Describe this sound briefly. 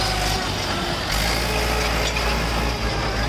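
Mahindra tractor's diesel engine running steadily, working a tow chain to pull a loaded trailer stuck in mud.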